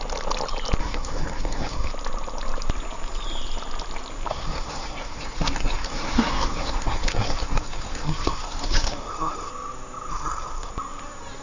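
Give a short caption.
Fish curry bubbling and simmering in a pot, a dense crackle of bubbles.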